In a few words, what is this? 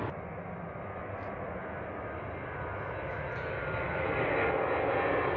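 jet aircraft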